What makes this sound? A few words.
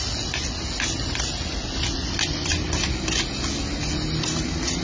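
tongs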